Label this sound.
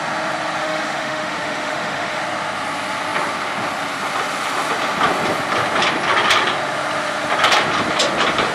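excavator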